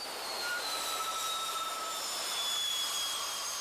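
Jet aircraft engine noise: a steady rush with a high turbine whine that falls slowly in pitch over a few seconds.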